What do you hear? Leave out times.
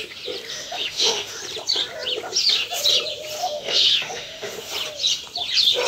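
Young chicks peeping.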